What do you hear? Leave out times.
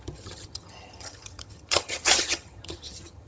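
Foil wrapper of a trading-card pack being torn open and crinkled by hand, in scattered rustles.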